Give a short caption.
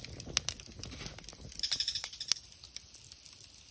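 Wood campfire on a foil-lined fire grill crackling faintly.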